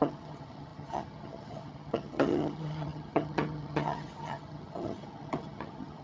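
Wooden spatula scraping and knocking against a metal kadai as it stirs gram flour that is dry-roasting. The strokes are irregular and come thickest through the middle.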